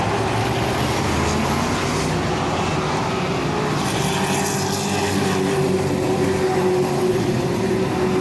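A field of short-track race trucks running at speed around a paved oval, their engines blending into a loud, steady drone.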